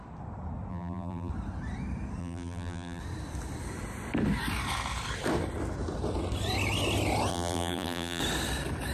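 ARRMA Mojave 4S RC truck's brushless electric motor whining as it drives over dirt and grass, with tyre noise under it. Two sharp knocks about a second apart, a little before halfway, are the loudest sounds. Later the whine dips in pitch and climbs again.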